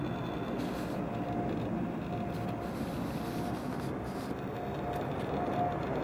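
Steady jet noise from an Airbus A380's four turbofan engines as the airliner flies low overhead, with a faint whine that comes and goes.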